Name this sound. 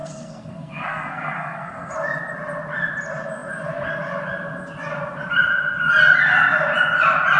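hound pack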